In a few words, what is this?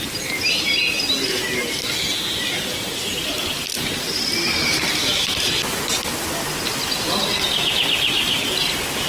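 bird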